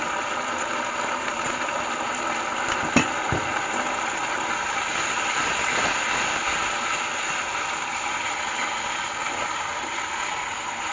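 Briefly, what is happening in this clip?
Soya chunks and onions frying in a sauce of soy sauce, tomato sauce and vinegar in a steel wok, a steady sizzle.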